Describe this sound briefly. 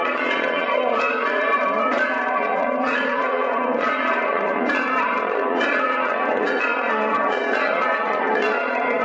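Five church bells rung together in full peal (plenum), their strokes overlapping in a dense, continuous ringing that holds steady throughout.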